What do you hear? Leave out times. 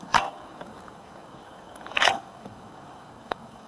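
A handful of sharp mechanical clicks from handling a Phantom Glock 17-style blank pistol and its magazine, loaded with a blank cartridge.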